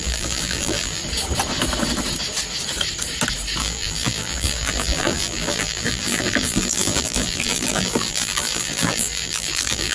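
Fillet knife cutting and scraping along a redfish on a cutting board, with scattered sharp clicks, taps and wet handling noises as the fillet is worked free.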